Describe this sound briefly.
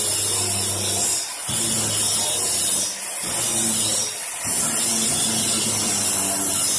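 Handheld angle grinder grinding down a metal window grill: the disc's loud steady hiss on the steel over the motor's hum, which breaks off briefly a few times as the grinder is worked along the bars.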